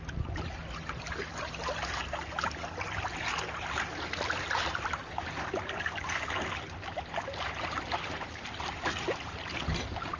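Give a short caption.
Water rushing and splashing along a boat's hull in a strong current: a continuous busy, crackling wash with small splashes throughout.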